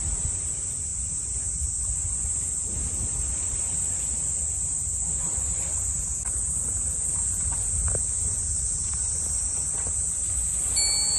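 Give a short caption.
Wind buffeting the microphone in a steady low rumble, over a constant high-pitched chorus of insects.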